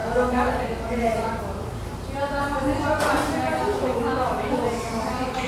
This is a Coffee Shop called Book e Café where is located next an elementary school. You can listen to kids playing around sometimes. It was recorded by a Tascam DR-05 placed on a table next a big glass window.
2 May 2019, 16:34